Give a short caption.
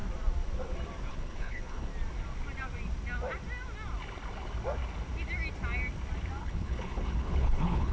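Indistinct voices of people in a river raft, coming in short scattered snatches over a steady low rumble.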